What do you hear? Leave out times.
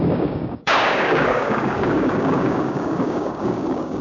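Thunder rumbling steadily.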